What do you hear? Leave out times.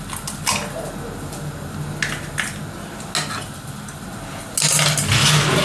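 Kitchen handling sounds: an egg tapped and cracked with a knife into a ceramic bowl, with clinks and knocks of dishes and utensils on the counter.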